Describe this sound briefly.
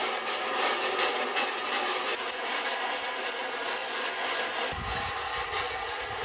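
Maize kernels roasting in an iron pan over a wood fire, rattling and crackling as they are stirred and scraped with a metal scraper.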